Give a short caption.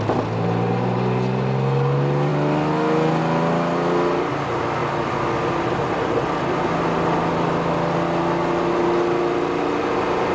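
1971 Opel Commodore A coupe's engine heard from inside the cabin while driving.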